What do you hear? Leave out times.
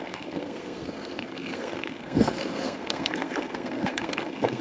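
Mountain bike riding fast down a dry dirt and gravel trail: tyres crunching over the loose surface and the bike rattling and knocking over bumps, with wind rushing over the microphone.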